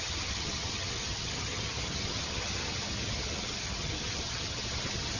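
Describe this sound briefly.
Automatic car wash machine working on a car.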